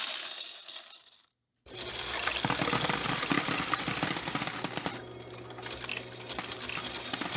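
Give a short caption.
Coin counting and sorting machine running, a steady clatter of coins, mostly quarters, rattling through its spinning disc and sorter.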